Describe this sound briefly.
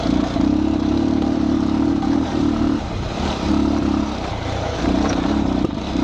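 Bajaj Pulsar 220's single-cylinder engine running while riding a rough dirt road.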